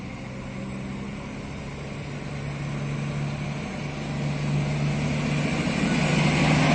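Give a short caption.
Diesel railcar (Koleje Dolnośląskie SA135) running along the platform past the camera.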